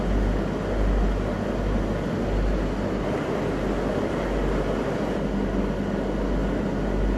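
Steady mechanical hum with an even rushing hiss from aquarium pumps and filtration.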